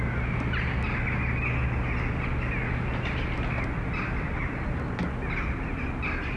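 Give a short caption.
Birds chirping in the background: many short, high calls scattered throughout, over a low steady hum.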